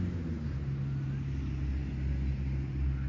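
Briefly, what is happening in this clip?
A motor engine running steadily.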